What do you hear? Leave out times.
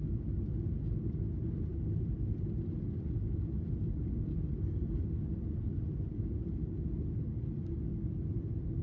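Boeing 737-900ER heard from the cabin on its takeoff roll: its CFM56-7B engines at takeoff thrust and the wheels rumbling over the runway, a loud, steady, deep rumble.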